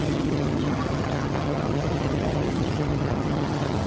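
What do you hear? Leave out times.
Wind buffeting the microphone over sea water washing against seawall rocks, a steady rushing noise heaviest in the low end.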